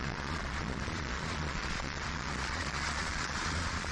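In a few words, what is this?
rain traffic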